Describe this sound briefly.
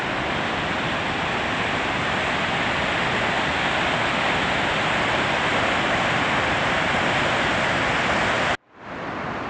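Steady rushing of the Krimml Waterfalls, a high waterfall plunging over rock.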